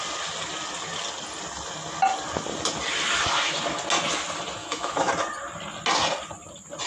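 Potato and badi curry sizzling in a metal kadai with a steady hiss, then a metal spoon stirring and scraping through it, with sharp clinks against the pan from about two seconds in.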